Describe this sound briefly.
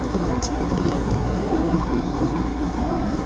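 Steady room hum and hiss, with three short clusters of faint clicks from a sleeping dog's mouth smacking, as if chewing.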